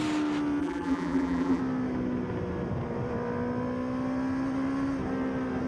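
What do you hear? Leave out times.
Honda CB650R inline-four engine through a Mivv GP Pro aftermarket exhaust, heard from onboard at speed. The revs rise and fall with the throttle, and a few gear changes each give a quick drop in pitch before it climbs again.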